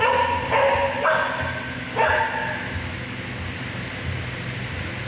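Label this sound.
dog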